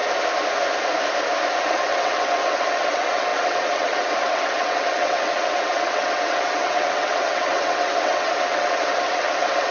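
Horizontal boring mill running steadily with its boring bar in a connecting rod bore: an even machine hum with a strong mid-pitched tone over a hiss.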